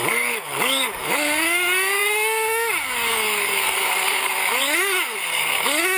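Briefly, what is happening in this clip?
Traxxas Slayer 4x4 RC truck's nitro engine running, heard from a camera mounted on the truck.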